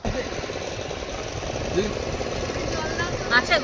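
Boat engine running steadily with a fast even chug, starting abruptly about a quarter second in. A person's voice is heard briefly near the end.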